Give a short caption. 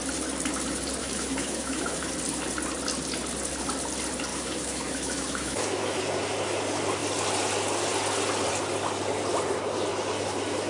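Water from a handheld shower head spraying steadily onto a poodle's wet curly coat and splashing in the bath.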